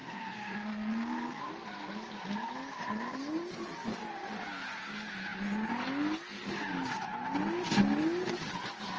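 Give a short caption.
Drift cars sliding sideways on tarmac: the engines rev up and down over and over as the drivers hold the slides, over a continuous tyre squeal.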